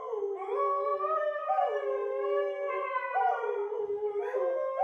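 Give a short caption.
A Siberian husky howling, set off by an English springer spaniel pestering it, with two English springer spaniels howling along.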